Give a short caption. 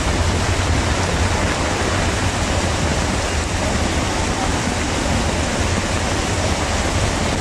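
Heavy, steady downpour of rain: an even, unbroken rush of rain on a tarpaulin roof and flooded ground, with water streaming off the roof edge.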